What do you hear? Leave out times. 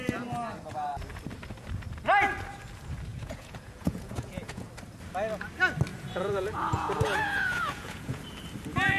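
Footballers and coaches shouting short calls across a training pitch during drills, several loud and high, with a few sharp knocks of a football being struck and footfalls on the grass.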